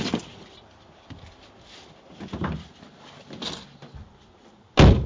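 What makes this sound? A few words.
car door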